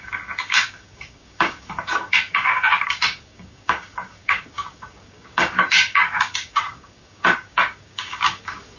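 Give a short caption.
Hex key unscrewing the stock screw of a Sauer 303 rifle: faint, irregular light clicks and short scrapes as the key is turned and re-seated in the screw head.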